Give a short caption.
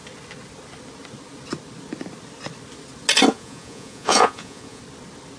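Glass mixing bowl being moved.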